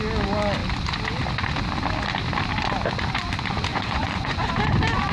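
Large wood bonfire crackling, with frequent irregular sharp pops and snaps over a steady rush. Faint distant voices are heard near the start.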